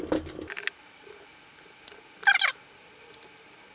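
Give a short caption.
Hands handling small pieces of hook-and-loop strip and double-sided tape on a 3D-printed plastic housing: scattered light clicks and taps.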